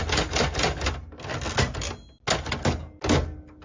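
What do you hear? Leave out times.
Manual Hangul typewriter typing.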